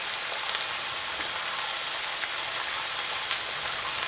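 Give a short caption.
Unsmoked back bacon sizzling steadily in a carbon steel frying pan, with a dense patter of small crackles and spits.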